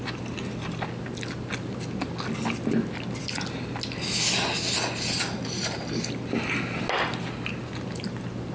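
A person chewing spicy instant noodles close to the microphone, with light clicks of chopsticks against a ceramic bowl and plate and one sharper click a little past the middle. A faint steady hum runs underneath.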